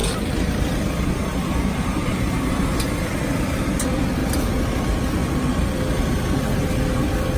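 Steady low mechanical rumble, with a few sharp clicks and scrapes of a steel spatula on a flat iron griddle.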